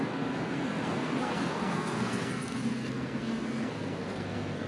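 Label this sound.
vehicle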